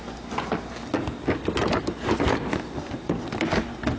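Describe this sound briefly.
4th-gen Toyota Tacoma's plastic front fascia being pressed and worked into place by hand, a run of irregular clicks and knocks as the plastic shifts and seats.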